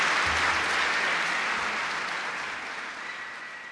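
Concert audience applauding, a steady even clapping that fades out toward the end.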